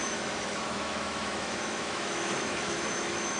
Machinery Construction working
Construction saw basic-waveform machinery
basic-waveform, Construction, machinery, saw